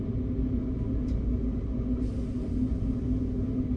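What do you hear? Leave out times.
Steady low hum of a stopped RER B commuter train heard inside its driver's cab.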